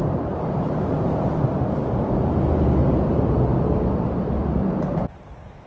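Steady low rumble of interstate traffic passing overhead, heard from inside a concrete tunnel beneath the highway. It cuts off abruptly a little over five seconds in.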